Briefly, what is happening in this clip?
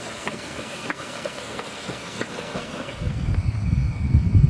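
Steady hiss of a Romney, Hythe and Dymchurch Railway 15-inch-gauge steam train, with faint scattered clicks.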